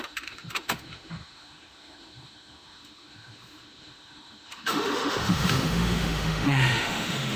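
A few clicks, then about five seconds in the Honda City i-DSI's four-cylinder, eight-plug engine starts and settles into a steady fast idle. The engine is still running slightly rough, a misfire on one of its eight coils or spark plugs.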